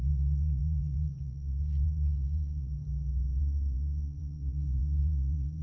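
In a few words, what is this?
cricket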